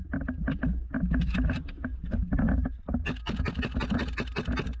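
Small-arms gunfire: sharp cracks of rifle and automatic fire, at its densest for about a second and a half after roughly three seconds, over a steady low rumble of wind and movement on a helmet camera.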